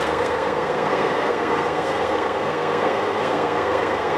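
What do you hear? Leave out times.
Heavy diesel engines of a Caterpillar 374 excavator transport running steadily, with a constant whine over the engine noise.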